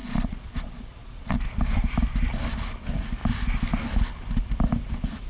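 Kayak being paddled: irregular knocks and splashes from a double-bladed paddle working the water and bumping the plastic hull, picked up with a low rumble by the camera mounted on the kayak.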